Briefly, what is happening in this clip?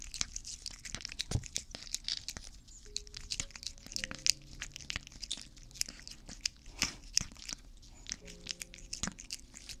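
Cat licking and lapping liquid treat from a squeeze tube held against a binaural microphone: a dense run of quick wet clicks of tongue and mouth, with the plastic tube crinkling.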